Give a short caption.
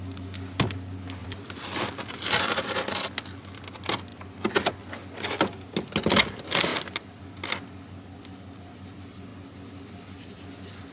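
Knocks and rustling as a cardboard table-salt canister is handled and opened.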